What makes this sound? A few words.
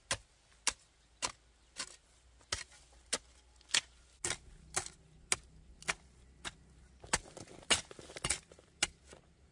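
hoe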